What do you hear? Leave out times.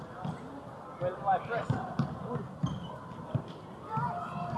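A futsal game in a sports hall: shouting voices, and the futsal ball being kicked and bouncing on the wooden court.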